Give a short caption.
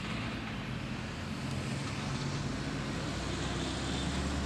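A motor vehicle heard from inside as it drives through city traffic.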